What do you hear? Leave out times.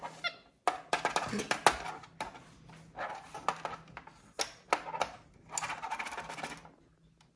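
Plastic stylus tapping and scratching on a toy magnetic drawing board (a Magna Doodle-style sketch pad) as a capuchin monkey draws on it, a string of irregular clicks and short scrapes.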